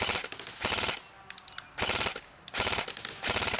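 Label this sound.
airsoft rifle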